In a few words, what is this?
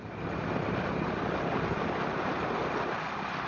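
motorcycle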